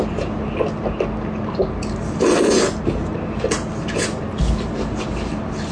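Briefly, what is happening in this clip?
Close-up mukbang eating sounds: wet sucking, slurping and lip smacking on saucy lamb ribs, with bites and tearing of meat off the bone, coming as irregular short sharp bursts with several louder slurps among them.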